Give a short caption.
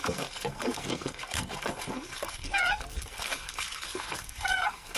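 Knocks and clatter of fishing gear and a landing net being handled in a boat while a hooked fish is played.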